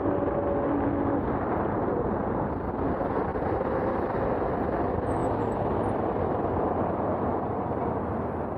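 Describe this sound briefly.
Steady city traffic and road noise heard from a moving bicycle.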